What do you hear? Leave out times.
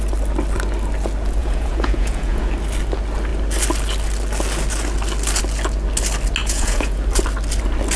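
Close-miked eating by hand: chewing, and fingers picking apart grilled fish and rice.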